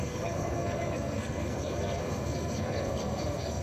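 Birds calling, with a quick run of about six short, clear chirps in the second half, over a steady low rumble of outdoor noise, while insects keep up a fast, even high chirping.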